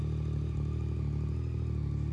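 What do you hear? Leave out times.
Yamaha MT-09's inline three-cylinder engine running at a steady idle.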